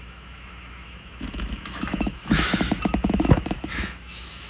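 Cat eating the last of its dry kibble from its bowl: a faint run of quick small crunching and chewing sounds, starting about one and a half seconds in and lasting a couple of seconds.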